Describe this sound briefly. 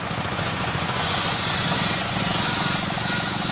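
Homemade circular-saw bench driven by a stationary engine, running steadily while its blade rips waru wood lengthwise. The sound of the cut shifts a few times as the wood is fed through.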